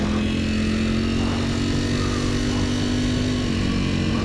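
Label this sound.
motorcycle engine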